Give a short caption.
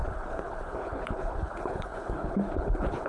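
Muffled underwater water noise picked up by a camera held below the surface while snorkeling, with irregular low rumbling surges and scattered faint clicks.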